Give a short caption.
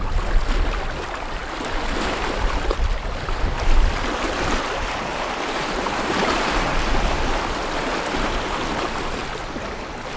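Small waves lapping and splashing against shoreline rocks, rising and falling in slow swells.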